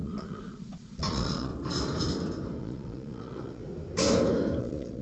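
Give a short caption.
A few faint knocks and a clank.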